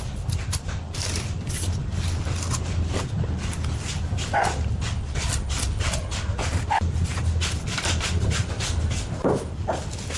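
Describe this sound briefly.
Light workbench handling as a shape is traced onto wooden boards: a pen scratching, and a template and boards shifted and tapped on the wooden bench, with scattered light clicks.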